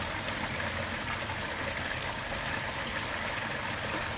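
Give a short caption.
Steady splashing rush of water tumbling down a small garden-pond waterfall, with a faint low hum underneath.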